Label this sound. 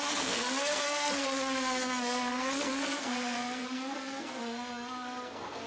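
race car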